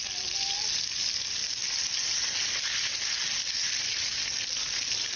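Patties frying in oil on a flat griddle (tawa), sizzling steadily.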